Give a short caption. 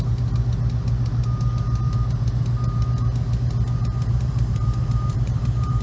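GE B36-7 diesel locomotive running with a steady low drone as it moves a loaded side dump car past.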